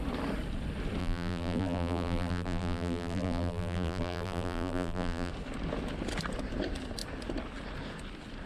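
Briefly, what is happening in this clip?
Mountain bike riding down a dirt singletrack: wind on the microphone and tyres on the dirt, with the bike giving scattered knocks and rattles.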